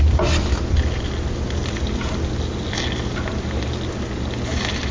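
Hot sugar syrup bubbling in a frying pan while a metal spoon ladles it over a skewer of fruit for tanghulu, with a faint steady hiss, a short click about half a second in and a few light clinks around three seconds.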